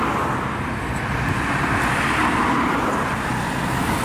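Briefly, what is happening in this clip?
Steady highway traffic: a continuous stream of cars and small motorcycles passing, tyre noise under engine notes that come and go and rise and fall as each vehicle goes by.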